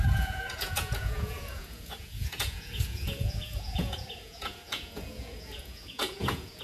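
Scattered knocks and clicks as wooden loudspeaker cabinets are shifted and adjusted on a tall stack, over a low rumble. Faint bird chirps sound in the background.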